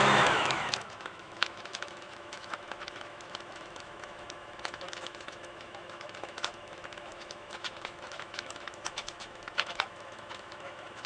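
LS compact tractor's engine running hard, then dropping away about half a second in to a faint steady idle. Scattered small cracks and ticks of debris sound over the idle.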